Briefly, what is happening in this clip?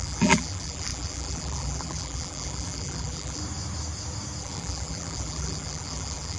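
Insects chirping steadily in a high, pulsing trill over a low hum.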